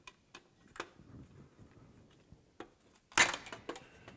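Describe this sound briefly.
Sheet-metal DuraVent DVL chimney adapter scraping and clinking as it is twisted and pushed up into the round ceiling support box.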